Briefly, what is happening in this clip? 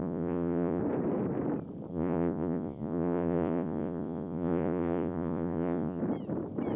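Wind buffeting the microphone.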